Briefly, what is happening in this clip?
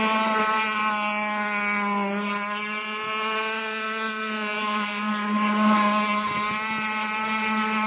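Small 26cc Zenoah two-stroke petrol engine with a tuned pipe driving an RC jet boat at speed, its note rising and falling as the throttle changes.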